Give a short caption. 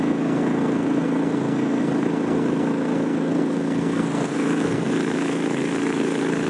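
Gator-Tail GTR 23 surface-drive mud motor running at a steady throttle, pushing a jon boat across open water.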